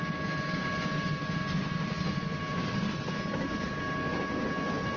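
Freight train of tank cars rolling past in a steady low rumble, with a steady high-pitched ring running through it.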